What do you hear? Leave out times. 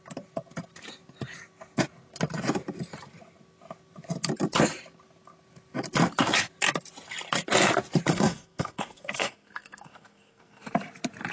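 Irregular metallic clicks and scrapes of needle-nose pliers working in the corner of an aluminum screen-window frame, tugging at the worn fuzzy weather strip to pull it out.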